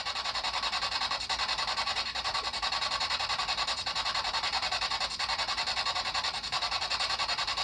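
Spirit box (ghost box) scanning radio sweeping through stations: a steady hiss of static, chopped into rapid even pulses several times a second, with no clear voice in it.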